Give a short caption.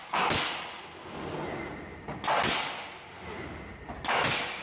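Pneumatic nailers on a framing robot's end tool firing into wooden frame joints.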